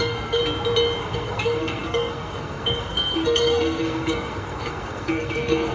Harenda, Zakopane, Polska - A herd of cows with bells - binaural
A herd of cows with bells and fodder dogs
behind the back, the noise of the road 47
binaural recordins, Olympus LS-100 plus binaural microphones Roland CS-10EM
Suavas Lewy
Zakopane, Poland